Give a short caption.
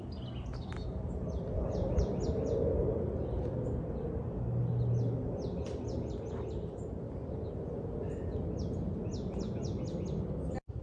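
Birds chirping in short, quick repeated series over steady outdoor background noise.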